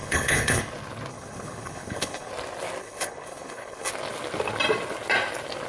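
A pot of spinach stew simmering faintly, with three quick sharp knocks against the cooking pot just after the start and two more near the end.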